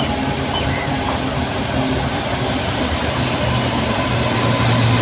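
Indian Railways WAP-7 electric locomotive hauling a passenger train slowly into the platform: a steady low drone with a rumble of wheels on rail, growing louder near the end as it comes closer.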